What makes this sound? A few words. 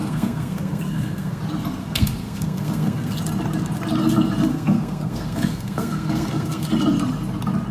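spoon scraping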